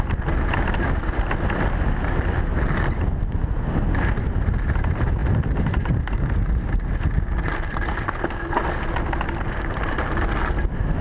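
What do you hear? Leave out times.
Wind rushing over a GoPro microphone on a downhill mountain bike at speed, with the tyres rumbling over rocky dirt and the bike clattering through many short knocks and rattles on loose stones and roots.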